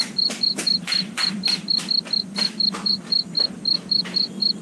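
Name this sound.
cricket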